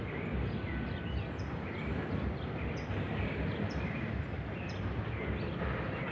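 Freight train of loaded open wagons rolling along the track, a steady low rumble.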